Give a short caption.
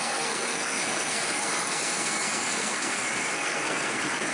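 Core-filled snack extruder line running: a steady mechanical whirring noise from its motors, forming rollers and cutter, with a few faint steady tones.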